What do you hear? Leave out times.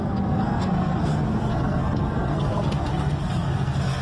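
Steady engine drone and road noise inside a moving truck's cab, heard while driving down a mountain road.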